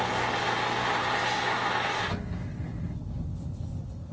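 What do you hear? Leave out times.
Homemade 2x72-inch belt grinder running with a steel horseshoe held against the abrasive belt: a steady, loud grinding rasp over the motor's hum, cleaning dirt and crud off a used shoe.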